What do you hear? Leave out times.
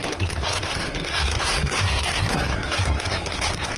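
Plastic courier mailer bag crinkling and rustling as it is handled and turned over, with irregular crackles and soft low thumps.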